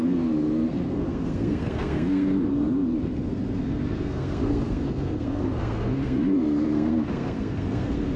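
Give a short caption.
Motocross bike engine heard from the rider's seat, revving up and dropping back again and again as the rider accelerates, shifts and rolls off through the track's straights and corners.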